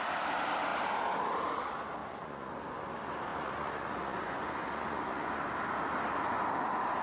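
Road traffic passing close by: a steady rush of tyre and engine noise that swells, eases off about two seconds in, then builds again.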